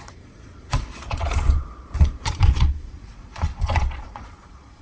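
Irregular light clicks and knocks of hands handling the hard plastic body of a scale RC pickup truck, about eight in a few seconds, some with a dull thump under them.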